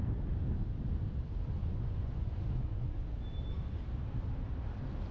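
Wind buffeting the microphone of an action camera riding on an electric scooter: a steady, low rumbling noise. A short high tone sounds once, about three seconds in.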